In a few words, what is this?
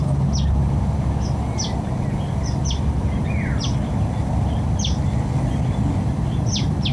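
bird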